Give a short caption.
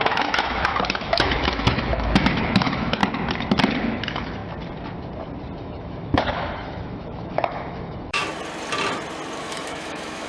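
Car tyre rolling over small plastic toy vehicles and crushing them.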